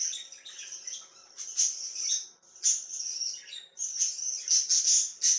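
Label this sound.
budgie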